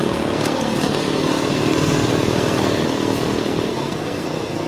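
Small engine running with a steady hum and fast pulsing, strongest at the start and easing off slowly.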